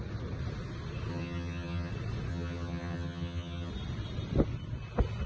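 Dust-storm wind buffeting the microphone in a steady low rumble, with two sharp knocks about half a second apart near the end.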